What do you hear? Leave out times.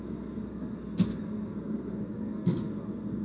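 Casino chips clicking as they are set down and stacked on a craps table.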